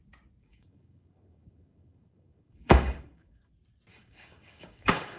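Restored axe chopping into wood: one sharp thunk about three seconds in. A second blow about five seconds in splits a piece of firewood, and the halves clatter onto a concrete floor in a few quick knocks.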